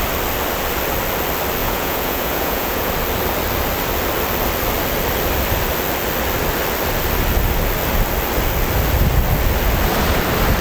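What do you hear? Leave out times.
Wind buffeting the microphone over a steady rushing outdoor noise.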